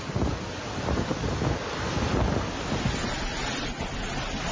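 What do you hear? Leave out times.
Storm-force wind gusting, with heavy buffeting on the microphone and a dense rushing noise of wind and rain.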